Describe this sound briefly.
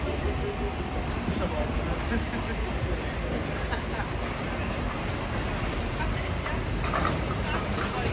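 Busy city street ambience: a steady low rumble of traffic with buses and cars going by, mixed with the voices of passers-by talking.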